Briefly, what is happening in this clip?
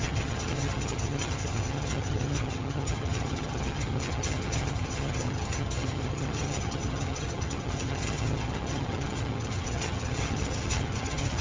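Room tone of an empty bedroom.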